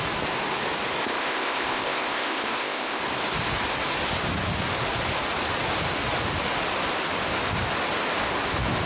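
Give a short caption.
Steady rushing of a tall waterfall plunging down a rock face.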